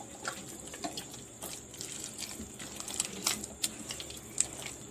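A hand squeezing and kneading a wet batter of palm fruit pulp, grated coconut, semolina and flour in a metal bowl: irregular wet squelches and clicks, several a second.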